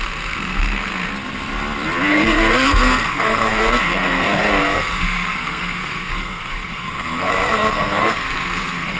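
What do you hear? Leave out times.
Off-road motorcycle engine heard close up from the bike being raced, revving up and dropping back again and again as the rider accelerates and shifts, with a few short knocks from the bike hitting bumps early on.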